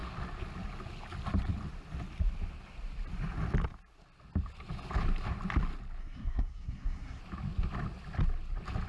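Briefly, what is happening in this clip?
Whitewater rapids rushing around a kayak, heard from a camera on its bow close to the water. The river's steady rushing carries irregular slaps and splashes of water against the hull and lens, with buffeting on the microphone.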